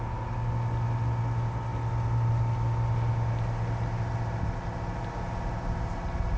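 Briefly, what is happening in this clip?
Tractor diesel engine running steadily with a faint whine above it.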